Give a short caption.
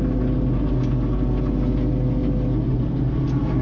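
Diesel engine of a grapple-armed excavator running steadily under load, with a higher tone from its hydraulics that comes and goes as the boom swings and the grapple handles brush.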